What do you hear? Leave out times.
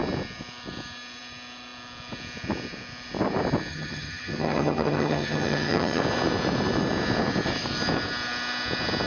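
Nitro-fuelled Raptor 50-size RC helicopter running steadily, its two-stroke glow engine and rotor making a whine that holds an even pitch.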